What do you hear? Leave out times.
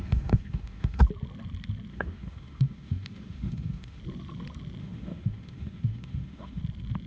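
Underwater sound picked up by a camera held below the surface while snorkelling: a low rumble of water moving around the camera, with scattered sharp clicks and knocks.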